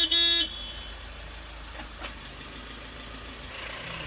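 Two short blasts of a vehicle horn, back to back, at one steady pitch. They sound over the low, steady running of an engine heard from inside the vehicle's cabin.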